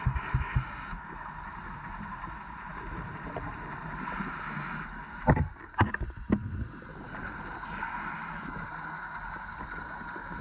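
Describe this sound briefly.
Scuba diver breathing through a regulator, heard underwater.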